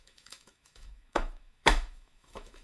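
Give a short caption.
Hands crinkling and tearing the cellophane wrap on a Panini Elements football card box.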